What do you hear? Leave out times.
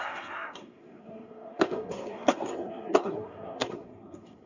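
Hand hammer striking a red-hot leaf-spring steel blade on a steel post anvil.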